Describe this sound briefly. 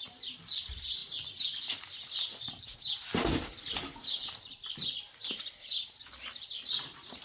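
Many small birds chirping in a dense, steady chorus of rapid high notes.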